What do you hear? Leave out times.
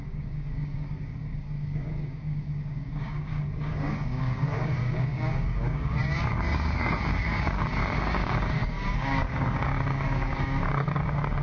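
In-cabin sound of a Pontiac Sunfire enduro race car's engine.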